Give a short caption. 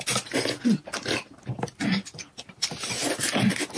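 Close-up eating sounds: hot and sour noodles slurped up and chewed, in short irregular bursts.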